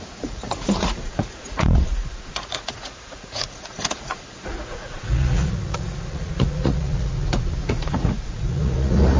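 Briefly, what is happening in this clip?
A car door being opened and handled.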